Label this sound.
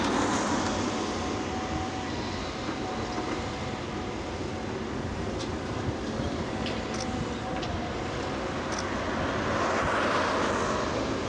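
road traffic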